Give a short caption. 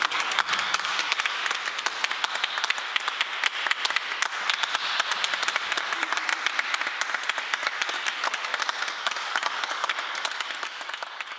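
A small audience applauding.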